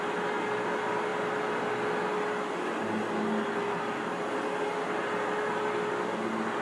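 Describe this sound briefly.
Hoover WindTunnel vacuum cleaner running steadily: an even rush of air with a constant motor hum, swelling slightly now and then.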